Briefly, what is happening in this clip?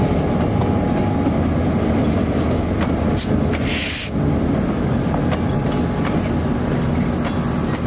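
Santa Fe EMD GP9u switcher locomotive's diesel engine running steadily as it pulls a cut of refrigerator boxcars past, with the cars rolling on the rails.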